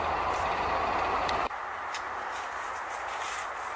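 Steady outdoor background noise with a low rumble. It cuts off abruptly a little under halfway through, leaving a quieter hiss with a few faint rustles.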